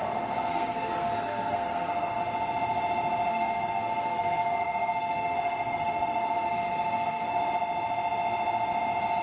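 Electric departure bell on a station platform ringing continuously for about eleven seconds, a bright trembling two-tone ring that cuts off shortly before the end: the signal that the train standing at the platform is about to leave.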